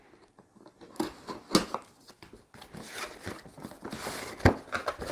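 Cardboard product box being opened by hand: a couple of sharp snaps and knocks, then the lid and packing scraping and rustling for a second or two, ending on a sharp snap near the end.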